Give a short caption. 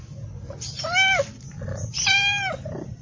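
Young kittens mewing.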